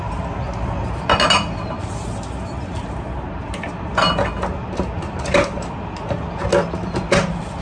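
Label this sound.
food chopper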